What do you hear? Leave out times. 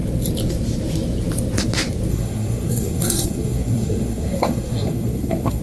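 A baby chewing a peanut butter puff, with scattered soft crunches and mouth clicks.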